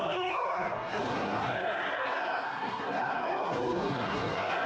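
Wrestlers' strikes and a body hitting the ring mat: thuds and slams, one louder impact about a second in, with voices calling out over them.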